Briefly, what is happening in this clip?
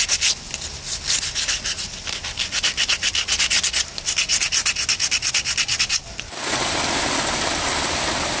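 A lapsi-wood spoon rubbed back and forth in rapid strokes on the gritty top of a log stump to sand it smooth, with a few short pauses.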